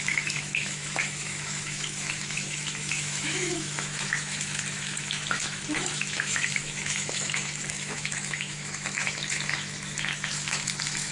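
Cooking oil sizzling steadily in a frying pan, with frequent sharp crackles and pops, as turon (banana spring rolls) and a maruya banana fritter shallow-fry.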